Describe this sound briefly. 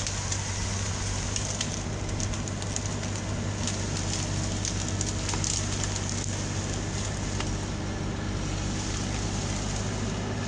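Bobcat E26 mini excavator's diesel engine running steadily under work.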